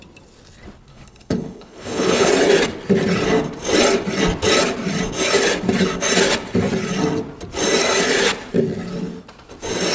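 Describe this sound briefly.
Hand plane shaving the edge of a wooden board in quick repeated strokes.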